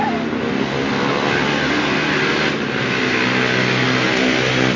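An engine running steadily under a hissing rush that swells midway and cuts off suddenly near the end.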